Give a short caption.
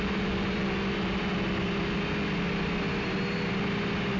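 Drone's battery-powered motors and propellers whirring loudly, heard close up from the camera mounted on the drone.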